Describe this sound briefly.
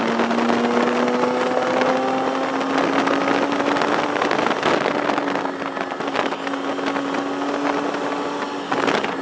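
1973 Datsun 240Z race car's straight-six engine pulling under racing load, heard from inside the cabin.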